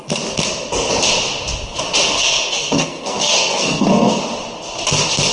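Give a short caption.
A player's footsteps and scuffing on a concrete floor, with knocks and taps of kit. Scattered sharp clicks come through.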